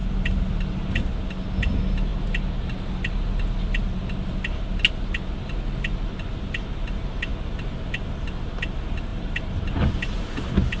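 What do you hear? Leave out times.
Car driving in the rain: steady low engine and road rumble.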